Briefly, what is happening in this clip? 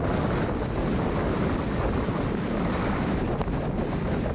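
Strong wind buffeting the microphone: a loud, steady rumble of wind noise.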